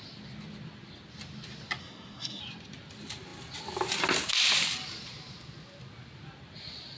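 A pole clatters down onto a bamboo-slat platform about four seconds in: a rattle with one sharp clack. Faint light taps come before it, and a bird chirps briefly near the end.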